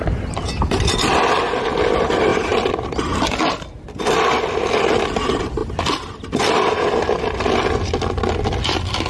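Ice cubes scooped from a cooler and tipped into a plastic cup, clinking and rattling, in several scoops with short pauses between.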